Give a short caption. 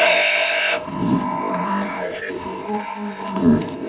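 Beef steers mooing, a run of about five deep, drawn-out calls.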